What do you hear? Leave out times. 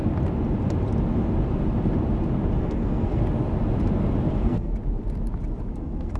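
Storm wind rushing over the microphone.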